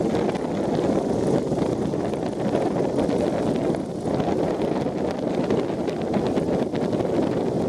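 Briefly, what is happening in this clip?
Steady wind rushing over the microphone in flight, with the aircraft's engine throttled back to idle for a descent.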